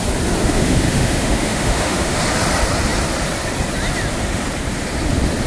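Sea surf breaking and washing up the sand in shallow foam, a steady wash of water, with wind noise on the microphone.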